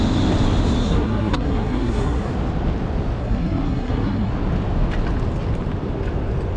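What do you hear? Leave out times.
Wind rumbling on the microphone of a bicycle rider moving through city traffic.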